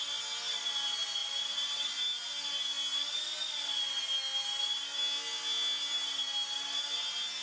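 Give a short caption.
Small electric RC helicopter in flight: brushless motor and four-blade rotor giving a steady high whine over a hiss. The whine wavers slightly in pitch now and then as the throttle and rotor load change during manoeuvring.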